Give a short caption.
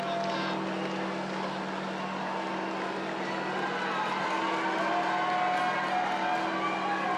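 Steady low hum of the open popemobile driving slowly.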